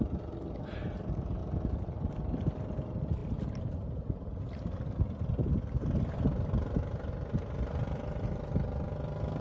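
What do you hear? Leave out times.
A small boat's engine running steadily.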